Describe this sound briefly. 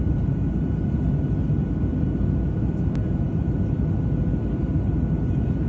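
Jet airliner cabin noise in flight, heard from a window seat beside the engine.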